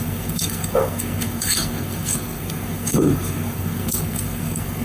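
Kitchen knife clicking and scraping against a wooden chopping board as a small red chilli is slit and its seeds scraped out: several faint, sharp ticks and short scrapes, with a soft knock a little past halfway.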